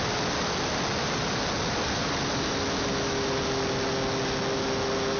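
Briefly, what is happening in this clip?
Electric motor and propeller of an E-flite P-51 Mustang model plane, heard from a camera mounted on the plane in flight: a steady hum with a faint high whine under loud wind rush.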